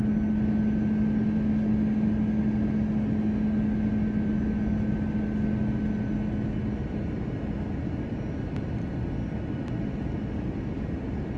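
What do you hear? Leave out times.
Airliner cabin noise on the approach to land: a steady rush of air and engine noise.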